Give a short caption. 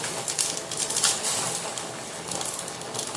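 Orange hard candies dropped by hand into sugar syrup heating in a stainless steel pot.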